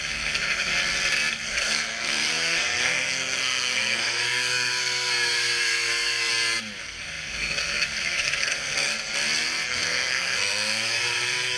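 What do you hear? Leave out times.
Polaris XCR racing snowmobile's two-stroke triple engine running hard at high revs.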